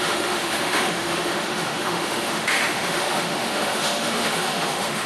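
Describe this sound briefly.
Air blower of a clear acrylic lottery ball machine running steadily, with the lottery balls being tossed about and tapping against the plastic.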